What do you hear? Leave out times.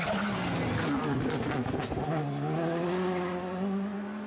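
Rally car engine driven hard, revving up and dropping back again and again through gear changes.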